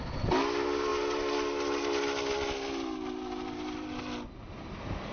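Union Pacific 844's steam whistle, a chime chord, sounding one long blast of about four seconds that sags slightly in pitch and cuts off sharply. Under it is the hiss and rumble of the passing 4-8-4 steam locomotive.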